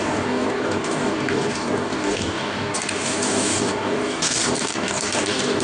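A magazine in a clear plastic sleeve being picked up and handled: a sharp rustle of plastic and paper about four and a half seconds in, then lighter crinkles, over a low steady hum.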